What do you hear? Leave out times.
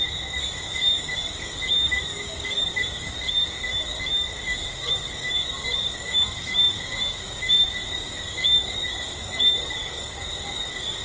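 Night chorus of Jamaican treefrogs.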